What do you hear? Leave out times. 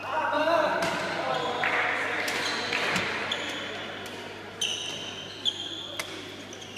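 Badminton rally in a large sports hall: sharp racket hits on the shuttlecock and short high squeaks of shoes on the court floor.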